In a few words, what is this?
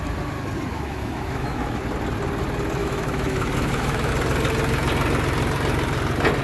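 tractor engine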